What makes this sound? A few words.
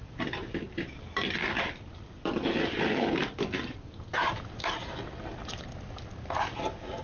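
pestle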